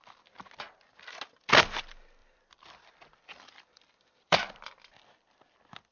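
Asphalt roof shingles being handled and pried up by gloved hands: scattered scraping and rustling, with two loud sudden sounds, the first about one and a half seconds in and the second about four seconds in.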